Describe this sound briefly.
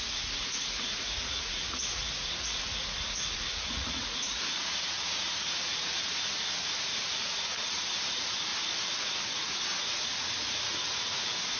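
Steady high-pitched drone of insects chirring in the woods.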